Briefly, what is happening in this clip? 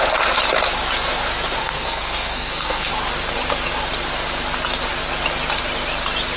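Eland hooves splashing and clattering through the shallow muddy waterhole as the antelope bolt.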